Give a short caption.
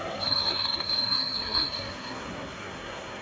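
Steady rushing outdoor background noise.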